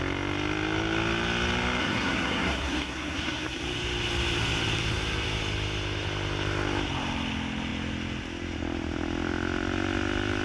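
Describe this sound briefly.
Motorcycle engine on a track lap, revving up through the gears on the straights and dropping off each time it slows for a corner, several times over.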